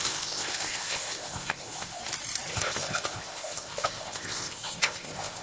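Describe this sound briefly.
Egg frying in a hot rectangular omelette pan, crackling with scattered sharp clicks.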